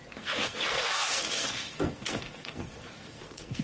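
Paper handled on a clipboard: two short rustles, then a few light clicks.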